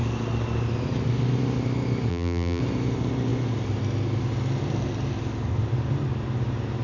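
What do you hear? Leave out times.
Land Rover 4x4 engines running under load as the vehicles drive through a muddy water pit. In the first part the engine tone is strongest.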